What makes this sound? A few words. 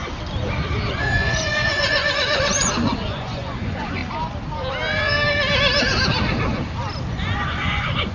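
horse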